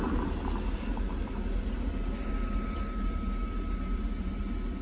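Jetboil stove shut off after boiling water, the just-boiled water in its cup bubbling down, over a steady low hum.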